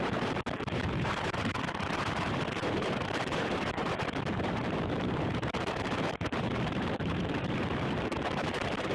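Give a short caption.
Bass boat running at speed: heavy, steady wind buffeting on the phone's microphone, over the run of the outboard motor and the rush of water past the hull.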